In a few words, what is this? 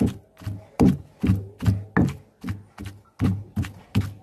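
mortar and pestle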